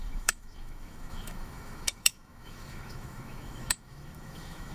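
Plastic Lock Jawz insulators clicking as they are snapped onto a steel T-post: four sharp clicks, two of them in quick succession near the middle.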